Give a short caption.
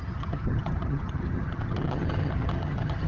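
Wind buffeting the phone's microphone in a strong, steady low rumble.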